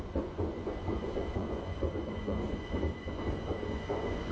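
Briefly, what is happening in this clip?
Southeastern Class 375 Electrostar electric multiple unit running past along the platform at speed: a steady rumble of wheels on rail.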